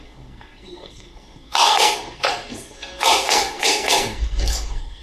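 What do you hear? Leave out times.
Manual typewriter being typed on.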